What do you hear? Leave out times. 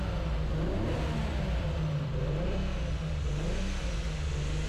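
Turbocharged RB26 straight-six of a Nissan Skyline GT-R R32 running and revved in repeated throttle blips.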